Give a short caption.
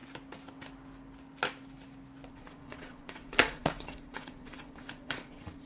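A tarot deck being shuffled by hand: a run of soft quick card clicks broken by a few sharper snaps.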